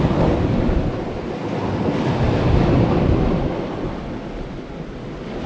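Sea waves washing in, with wind buffeting the microphone; the surf swells about one and a half seconds in and ebbs again near the end.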